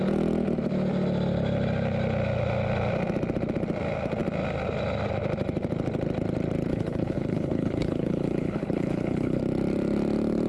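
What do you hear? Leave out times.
Small mini bike engine at full race effort, heard close up from the bike, its pitch rising and falling again and again as the bike speeds up and eases off around a dirt flat track.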